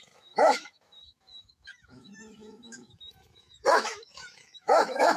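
Pakistani bully kutta (large mastiff-type dog) barking: three loud, deep single barks, one about half a second in, one about four seconds in and a longer one about five seconds in.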